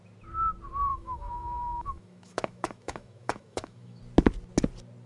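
A person whistling a short phrase that wavers, dips and settles on a held note. It is followed by a series of about seven sharp, irregular taps.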